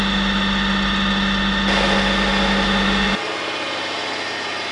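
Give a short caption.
New Holland G210 tractor's diesel engine running steadily under load while driving a 6 m Maschio Gaspardo rotary power harrow.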